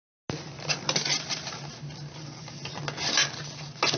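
A small cardboard candy box being handled and opened by hand: rustling and scraping of the cardboard with scattered clicks, and a loud sharp snap about three seconds in and another near the end.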